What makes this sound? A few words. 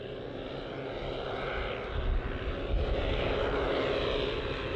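model aircraft engine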